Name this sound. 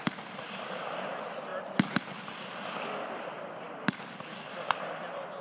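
machine gun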